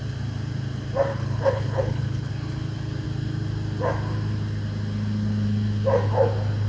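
A dog barking: six short barks in three groups, three, then one, then two, over a steady low hum.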